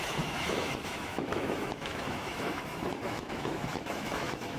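Fireworks and firecrackers going off: a continuous crackle with irregular sharp pops and bangs.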